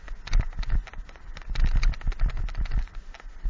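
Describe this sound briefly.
Bicycle rolling over an asphalt road, heard through a bike-mounted camera.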